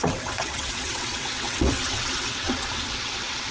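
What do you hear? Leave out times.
Teler pitha batter of rice powder and flour deep-frying in hot oil in a wok: a steady sizzle.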